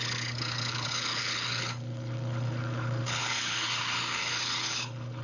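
Slow-speed bench grinder running with a steady motor hum while a bowl gouge is pressed to the wheel in two passes, each a harsh rasping grind lasting a second or two: relief grinds being cut on the back of the gouge's bevel.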